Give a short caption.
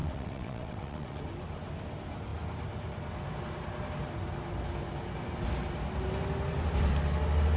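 Scania L94UB bus's nine-litre five-cylinder diesel engine running under way, heard from inside the saloon.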